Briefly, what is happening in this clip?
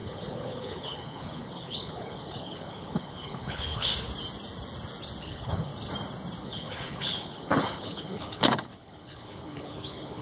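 Outdoor garden background with birds calling, and a few sharp clicks or knocks.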